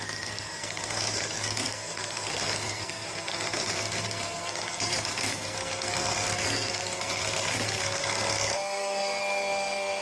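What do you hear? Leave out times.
Electric hand mixer running steadily, its whirring beaters whipping cream in a plate.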